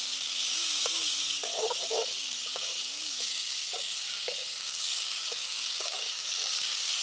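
Fish pieces frying in hot oil in an aluminium karai: a steady sizzle, with a metal spatula clinking and scraping against the pan as the pieces are turned, a cluster of knocks about one and a half seconds in.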